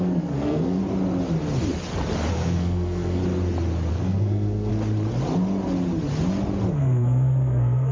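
Jet ski engine running at speed, its pitch rising and falling with the throttle, over the rush of water spray and wind.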